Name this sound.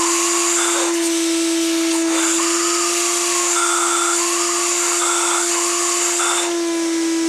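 shop vacuum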